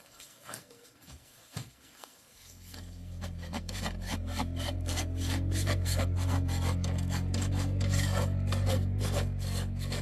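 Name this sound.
spatula on griddle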